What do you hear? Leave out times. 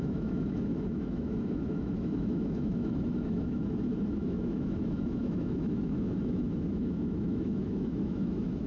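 Cabin noise of a Boeing 737-700 heard from a window seat over the wing, its CFM56-7B engines steady on final approach.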